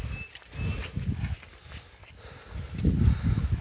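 Cattle munching feed from a trough close by: irregular low chewing sounds in bursts, near the start, around a second in and about three seconds in.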